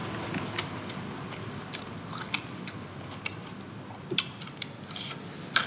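Close-up chewing of a hand-fed mouthful of rice and egg, with scattered wet mouth clicks and smacks.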